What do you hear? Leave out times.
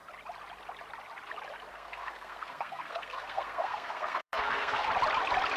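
Rushing, splashing water, standing in for flood water.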